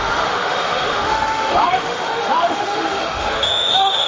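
Hall crowd noise with shouts from coaches and spectators and thuds of wrestlers' bodies on the mat. Near the end a high, steady whistle blast begins as the clock stops at the end of the period.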